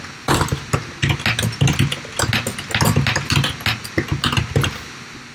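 Typing on a computer keyboard: a quick, irregular run of keystrokes as a short line of text is typed, stopping about a second before the end.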